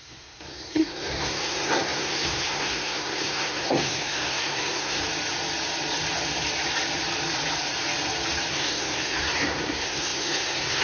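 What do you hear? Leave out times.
Kitchen tap running steadily into a sink while dishes are washed.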